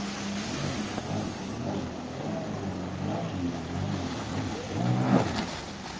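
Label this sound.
jet ski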